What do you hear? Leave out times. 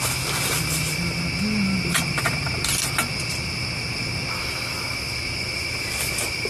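A steady chorus of night insects chirping at two high pitches, with a few light clicks and knocks.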